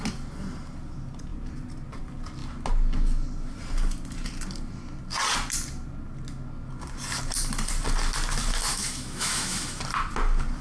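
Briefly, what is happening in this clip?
Trading-card pack wrappers being torn open and crinkled, with cards handled between, in irregular bursts of rustling and light clicks.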